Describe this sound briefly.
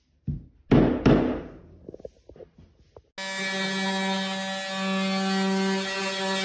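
A white rubber mallet knocks a vinyl floor plank into place, two sharp strikes with a lighter tap before them.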